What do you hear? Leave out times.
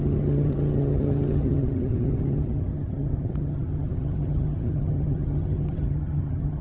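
Car engine heard from inside the moving car.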